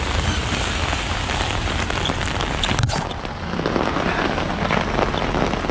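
Heavy rain falling on an umbrella overhead: a dense, steady patter of drops, with one sharper tap about three seconds in.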